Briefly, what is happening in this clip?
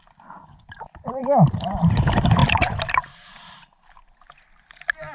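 Scuba regulator breathing underwater.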